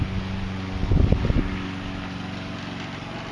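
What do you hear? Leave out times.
Push lawn mower running steadily, with gusts of wind buffeting the microphone.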